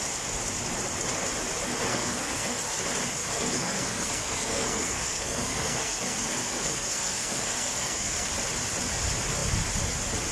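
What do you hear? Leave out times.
Steady rain falling in an even hiss.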